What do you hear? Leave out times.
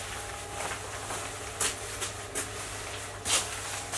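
Footsteps and scuffs on a concrete garage floor, with scattered irregular knocks, over a steady low hum.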